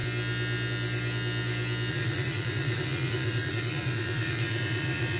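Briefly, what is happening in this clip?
Electric hair trimmer with a metal T-blade running with a steady buzz as it trims a beard along the neck.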